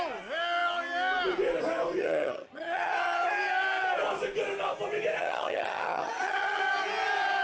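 Several people yelling and whooping at once, long overlapping shouts that rise and fall, with a brief lull about two and a half seconds in.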